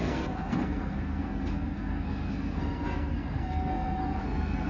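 Passenger train at a station, a steady low rumble with a few sharp clicks and faint brief squealing tones.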